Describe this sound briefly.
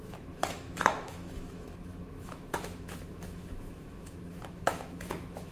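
Tarot cards being handled: about a dozen light, irregular clicks and taps over a faint steady low hum.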